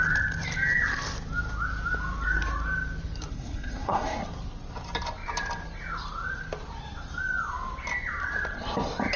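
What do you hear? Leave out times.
A bird chirping in short whistled notes, many of them falling in pitch, repeated irregularly over and over. Now and then there are knocks and a clatter from circuit boards and cables being handled.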